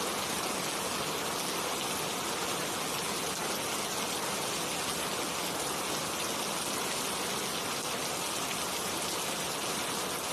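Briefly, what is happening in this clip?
Steady rain falling on tree leaves: an even hiss of drops pattering on foliage.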